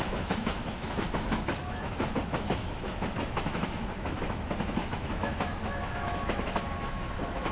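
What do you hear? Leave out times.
Narrow-gauge train coach rolling along with a steady rumble and the clickety-clack of its wheels over rail joints.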